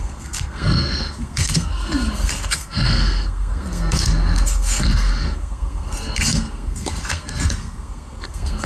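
Pokémon trading cards being handled and flipped through by hand: scattered light clicks and a few short soft rustles.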